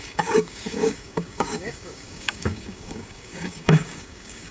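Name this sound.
beehive box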